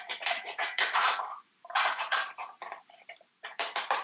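A pen blade cutting and scraping into a dried wafer paper mache shell: scratchy cutting noise in several short bouts with brief pauses between them.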